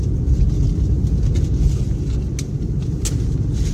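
Steady low rumble of engine and tyres heard from inside a moving car's cabin, with a few short ticks about a second apart in the second half.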